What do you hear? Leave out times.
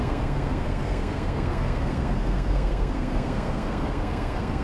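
Steady rumbling noise of a bicycle ride along the road: wind over the microphone and tyres rolling on the pavement, with no distinct events.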